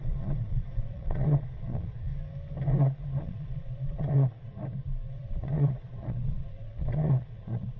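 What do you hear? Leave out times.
Inside a car: steady engine and road rumble.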